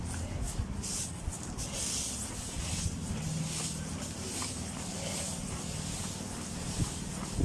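Steady low hum of an inflatable triceratops costume's blower fan, with rustling of the inflated fabric as the wearer moves about on all fours.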